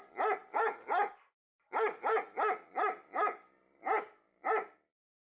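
A dog barking repeatedly at about three barks a second, in a run of four, a short break, a run of five, then two more spaced barks, stopping about a second before the end.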